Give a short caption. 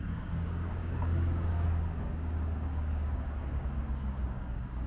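Street traffic.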